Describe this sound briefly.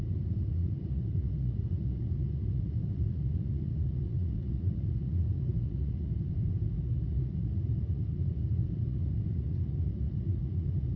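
Steady low rumble of a Boeing 777-200ER's engines and rushing airflow, heard from inside the economy cabin.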